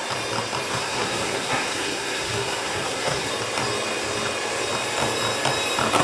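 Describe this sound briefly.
Electric hand mixer running steadily at one speed.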